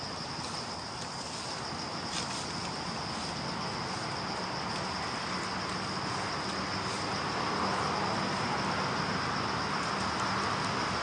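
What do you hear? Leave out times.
Insects droning with one steady high-pitched tone, with a few faint clicks scattered through.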